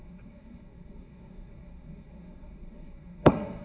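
A throwing axe striking a wooden board target with one sharp, loud thunk about three and a half seconds in, ringing briefly as it fades.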